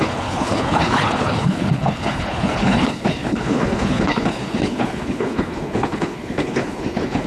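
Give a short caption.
JR Kyushu 787-series electric limited express passing through the station at speed without stopping: a loud rush with wheels clattering over the rail joints.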